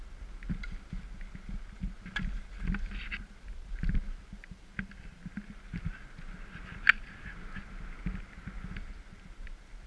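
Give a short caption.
Skis hissing through powder snow, with a low wind rumble on the microphone.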